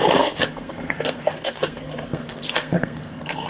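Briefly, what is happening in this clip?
Close-miked eating of instant cup ramyeon noodles: repeated slurps of noodles drawn into the mouth, with wet chewing smacks and clicks between them.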